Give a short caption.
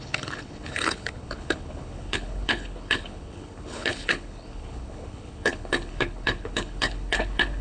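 Hard objects clinking and knocking against each other in irregular runs of sharp strikes, with a few short scrapes in between, as in handwork with tools or hard materials.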